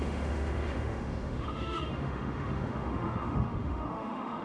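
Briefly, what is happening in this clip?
Street traffic: cars driving past along the road, a steady rush of tyres and engines with a low rumble.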